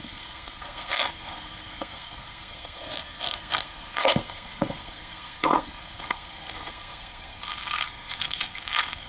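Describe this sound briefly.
A large kitchen knife cracking through the hard rind of a whole pumpkin and knocking on a wooden cutting board, in scattered sharp cracks with pauses between.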